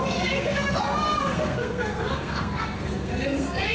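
Children's high-pitched voices chattering and squealing, with no clear words.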